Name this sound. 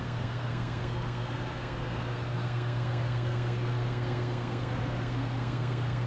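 machine hum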